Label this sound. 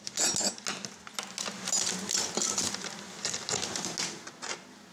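metal objects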